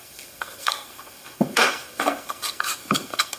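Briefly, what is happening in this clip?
Silicone spatula scraping and tapping against plastic pitchers and a small plastic colorant cup as colorant is stirred into soap batter: many irregular light clicks and scrapes.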